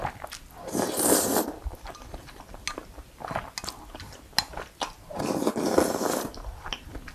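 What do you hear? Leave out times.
Close-miked eating of cream-sauce spaghetti: about half a dozen long slurps of noodles, with wet chewing and small mouth clicks in between.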